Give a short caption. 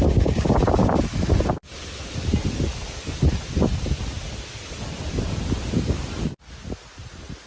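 Wind buffeting the microphone in gusts, a low, uneven rumble.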